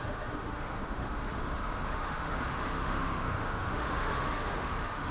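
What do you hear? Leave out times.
Steady wind rush on the microphone while riding a KTM RC 390 downhill, with its single-cylinder engine running underneath.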